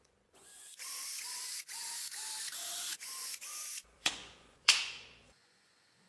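Cordless drill run in a string of short bursts, drilling holes through leather on a wooden block, followed by two sharp clicks.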